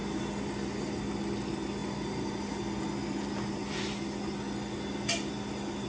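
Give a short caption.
Steady low hum of an open refrigerator.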